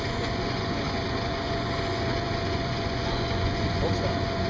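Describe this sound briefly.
Steady drone of an inflatable finish arch's blower fan: a low hum with a constant thin whine.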